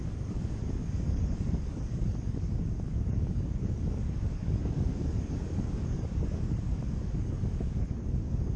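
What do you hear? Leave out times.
Wind buffeting the microphone of a camera on a tandem paraglider in flight.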